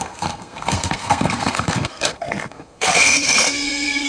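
Clicking and rattling of ice in a BlendJet portable blender jar as the blade, stuck in frozen ice, is freed. About three seconds in, the BlendJet's motor starts with a loud burst of ice crushing, then runs steadily with a whine.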